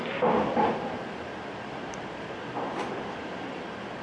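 Pool balls knocking twice in quick succession a little under a second in, then a faint click about three seconds in, over low hall ambience.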